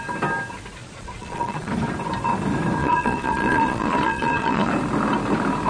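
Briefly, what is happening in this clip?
Steam traction engine working.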